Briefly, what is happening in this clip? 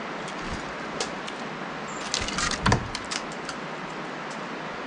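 Small scattered clicks of a Steller's jay picking through sunflower seeds in a feeder dish.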